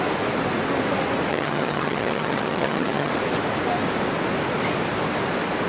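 Steady rush of a shallow, rocky river running over stones.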